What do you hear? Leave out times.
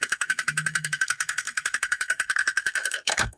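Clockwork of a wind-up toy drummer running.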